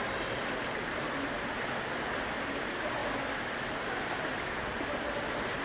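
Steady wash of water splashing and sloshing as people run upright through the water of a swimming pool.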